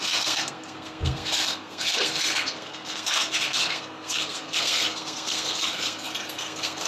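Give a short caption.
Irregular short scratchy strokes of a Chinese painting brush worked on paper and against a ceramic paint dish.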